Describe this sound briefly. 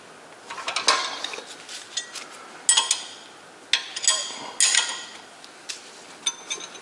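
A wrench and socket ratchet clinking and clicking against the 18 mm steel caliper mounting-bracket bolts of a car's front brake, loosening them.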